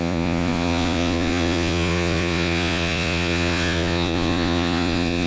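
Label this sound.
chainsaw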